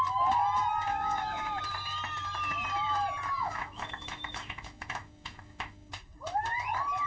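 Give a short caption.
Several high voices holding long, wavering wordless notes that rise and fall like a siren.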